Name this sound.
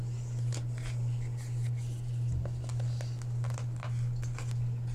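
clay scraping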